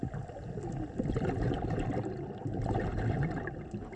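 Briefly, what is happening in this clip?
Scuba regulator breathing underwater.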